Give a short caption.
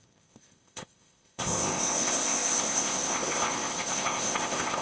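A few light clicks.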